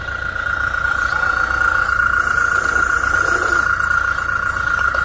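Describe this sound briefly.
Radio-controlled model Kobelco excavator whining steadily at one pitch as it swings round and works its boom and bucket.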